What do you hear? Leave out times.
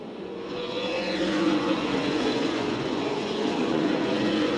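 Field of V8 late-model stock cars racing on a short oval.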